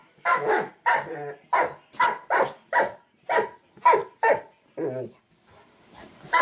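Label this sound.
dog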